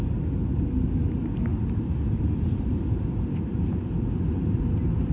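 Passenger jet cabin noise: a steady, loud low rumble from the aircraft, with a faint steady whine above it.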